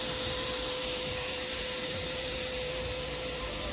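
Steady hissing, rushing noise with a steady mid-pitched hum running under it.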